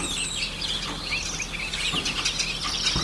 birds, car, people, Tartu, Karlova